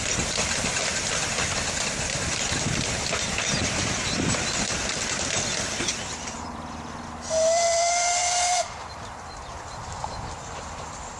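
Steam whistle of a miniature steam locomotive blown once for just over a second, a single steady high note that rises slightly before it stops. Before it, a passing train's carriages run by with many sharp clicks of the wheels on the track.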